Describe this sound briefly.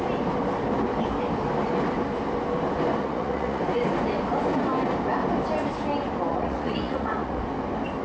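Interior running sound of a JR East E217 series EMU motor car, its Mitsubishi IGBT inverter and traction motors whining over the rolling noise and clicks of wheels on rail joints.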